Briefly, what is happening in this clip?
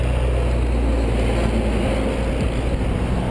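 A semi truck passing close by on the highway.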